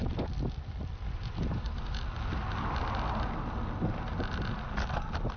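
Wind buffeting the microphone of a camera mounted on a road bike's handlebars, over a steady rumble of tyres on rough asphalt. Many short knocks come from the bike jolting over the cracked road surface.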